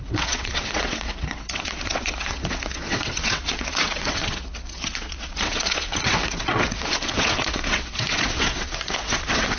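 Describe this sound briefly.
Plastic postal mailer crinkling and rustling as it is handled and cut open with a blade, in irregular crackles and sharp snaps.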